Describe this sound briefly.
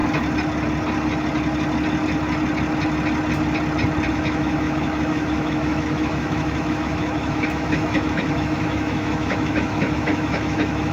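Heavy diesel earthmoving machinery engine idling steadily.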